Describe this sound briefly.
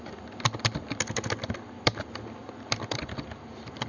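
Computer keyboard typing: a few scattered key clicks, a short pause.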